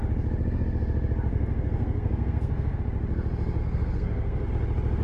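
Suzuki V-Strom motorcycle engine running steadily at low speed, a low rumble of fast, even firing pulses.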